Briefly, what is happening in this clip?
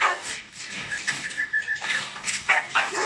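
Large mixed-breed dogs barking repeatedly in short, sharp barks. Between and over the barks, runs of a high, thin call pulse quickly at one pitch.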